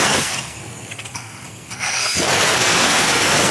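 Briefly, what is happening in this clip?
Compressed air rushing through a borewell drilling rig's hoses and valves as a loud hiss, in several long blasts with short breaks between them.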